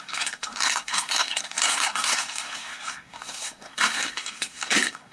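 Packaging crinkling and rustling as it is handled, a quick run of irregular crackles, with one louder crinkle about four and a half seconds in.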